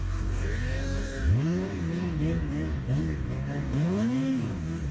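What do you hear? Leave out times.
Two-stroke mountain snowmobile engine revving up and down again and again as the throttle is worked through deep powder.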